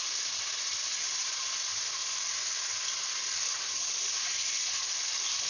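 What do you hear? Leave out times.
Chicken pieces sizzling steadily in hot oil, being fried (bhuna) while the meat's own water cooks off.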